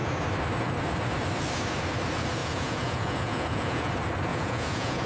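Steady mechanical rumble and hiss of factory machinery, even in level throughout, with one sharp click near the end.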